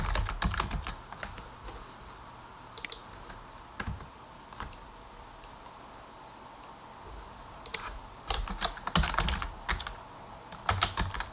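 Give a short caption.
Typing on a computer keyboard: irregular runs of keystroke clicks.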